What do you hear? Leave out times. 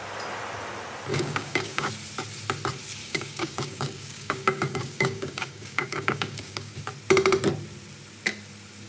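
Chicken pieces sizzling in an oiled metal frying pan while being stirred, a utensil clicking and scraping against the pan many times.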